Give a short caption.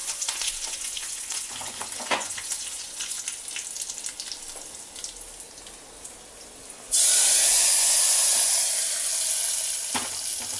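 Mustard seeds popping and crackling in hot coconut oil in a kadai.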